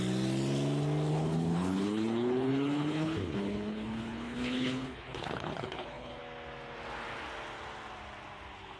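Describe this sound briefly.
Two modified cars accelerating hard in turn. First a Porsche 911 Turbo's twin-turbo flat-six pulls away, its revs climbing and dropping through gear changes.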